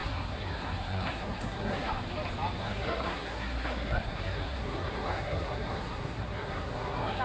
Aly., Lane, Tonghua St. - Walking in a small alley
Walking in a small alley, Traffic noise, Various shops
Taipei City, Taiwan, June 2015